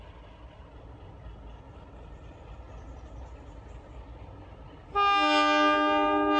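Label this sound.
locomotive horn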